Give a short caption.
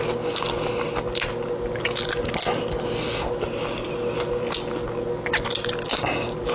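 A person chewing and crunching crisp hard corn taco shells, close to a clip-on microphone: irregular crunches and bites scattered through, over a faint steady hum.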